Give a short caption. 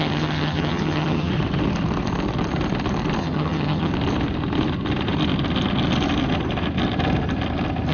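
Jodel light aircraft's propeller engine running on the ground, heavily mixed with wind rush on the microphone.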